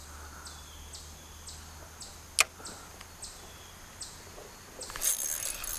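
Sharp click about two and a half seconds in, then a spinning reel being cranked close by for the last two seconds, a loud rasping whirr with fast ticks.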